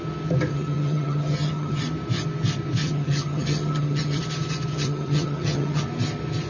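Fingers rubbing across a freshly milled copper PCB, brushing off the milling dust in quick, even strokes at about three a second. A steady faint hum runs underneath.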